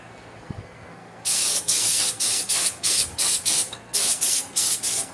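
Short blasts of spray hissing from a spray gun aimed at a V8 engine block, about a dozen in quick succession at roughly three a second, starting and stopping sharply.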